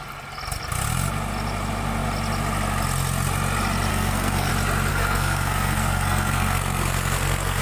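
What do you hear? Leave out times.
Mahindra Arjun tractor's diesel engine running as it works through flooded paddy mud.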